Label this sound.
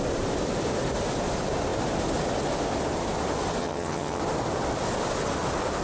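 wind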